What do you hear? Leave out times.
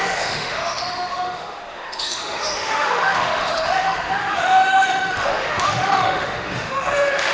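Basketball game sounds in an echoing gym: the ball bouncing on the hardwood court amid players' and spectators' shouting voices throughout.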